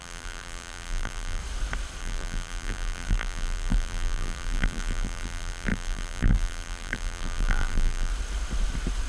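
Scattered clicks and knocks from climbing gear and belay rope being handled, the loudest about six and a half seconds in, over a steady low rumble on the camera's microphone.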